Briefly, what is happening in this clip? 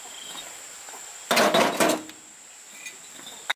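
A few knocks of building work, like a hammer or tool striking wood.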